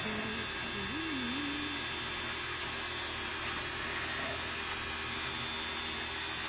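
Portable car pressure washer running steadily, its motor and pump going with the hiss of the water jet spraying into the metal housing and coil of a window-type air conditioner.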